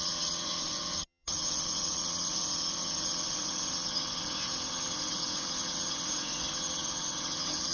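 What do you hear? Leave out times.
Compressor nebulizer running steadily: a motor hum under a constant hiss of air through the nebulizer cup and mask.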